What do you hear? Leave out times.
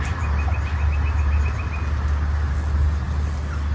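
Porch ambience.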